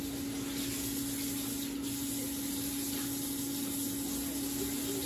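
Room tone: a steady low hum over faint hiss, with a brief faint sound just after the start.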